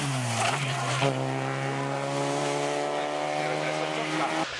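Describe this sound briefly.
Rally cars driven hard on a special stage in a run of short clips: engines revving high through gear changes, rising and falling in pitch as each car passes, with tyres scrabbling on loose gravel. The sound changes abruptly several times as one car gives way to the next.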